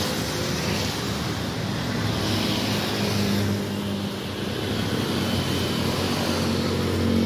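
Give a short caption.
Motorcycle engine running steadily.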